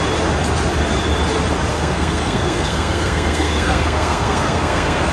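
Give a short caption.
Indoor shopping-mall ambience: a steady low hum with indistinct background voices echoing around a large atrium.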